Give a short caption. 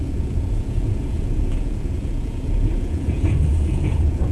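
Passenger train running, a steady low rumble heard from inside the carriage.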